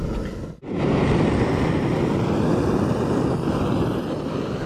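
Strong wind buffeting the microphone: a loud, rough rumbling rush. It drops out for an instant just under a second in, then comes back louder.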